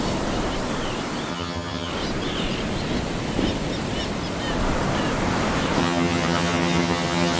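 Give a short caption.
Small waves washing onto a sandy beach, a steady surf hiss.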